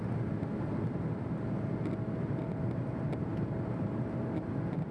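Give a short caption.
Boeing 777 with GE90 engines climbing out after takeoff, heard from inside the passenger cabin: steady, loud engine and airflow noise.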